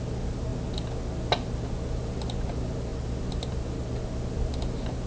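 Computer mouse clicking about half a dozen times at uneven intervals while selecting lines for a mirror operation, over a steady low hum.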